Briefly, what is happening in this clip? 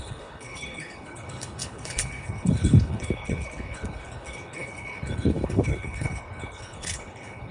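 Wind chimes ringing on and off, several clear tones overlapping. There are scattered sharp clicks and a few low bumps.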